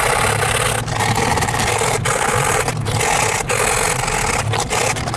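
Coarse 40-grit sandpaper rubbed by hand inside the damaged headset bearing seat of a carbon bicycle frame, roughing up the surface so epoxy will grip it. A faint scratchy hiss in strokes, broken by short pauses about once a second.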